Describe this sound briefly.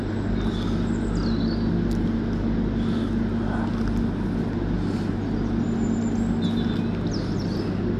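A steady low mechanical hum, with a few short bird chirps and light clicks over it.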